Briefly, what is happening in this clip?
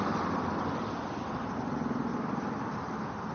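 A passing engine.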